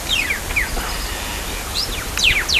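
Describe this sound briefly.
Small birds chirping with quick, thin, downward-sliding calls.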